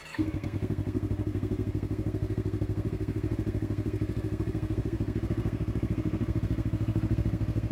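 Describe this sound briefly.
A Yamaha R3's parallel-twin engine, breathing through an Akrapovic slip-on muffler, idles steadily.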